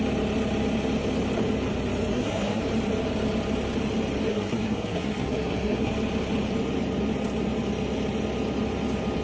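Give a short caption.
Engine of a compact construction machine (a small loader or excavator) running steadily at idle, a constant even hum.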